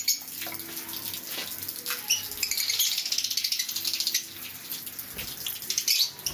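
A flock of caged lovebirds chattering, with many rapid high chirps and squeaks overlapping into a constant twitter that is busiest in the middle and near the end.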